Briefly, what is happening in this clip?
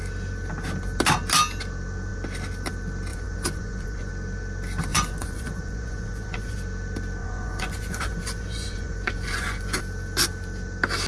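Kitchen knife cutting through a split dried fish on a wooden cutting board, with a few sharp knocks of the blade on the board.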